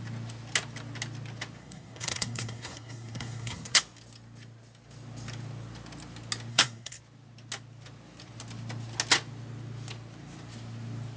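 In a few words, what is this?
printer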